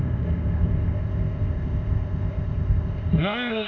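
Steady low drone of a Suzuki car idling, heard from inside the cabin. About three and a half seconds in, a man gives one long appreciative 'mmm' while chewing a sour cherry; its pitch rises and then falls.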